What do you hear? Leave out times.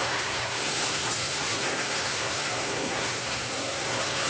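Hose-type pet blow dryer running continuously, a loud, steady rush of air with a low motor hum, blowing through a curly dog's coat to dry it.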